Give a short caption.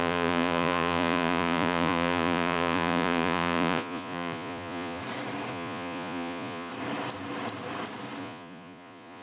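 Airbrush hissing steadily as it sprays paint onto a plastic spoon, over the steady hum of a spray booth fan.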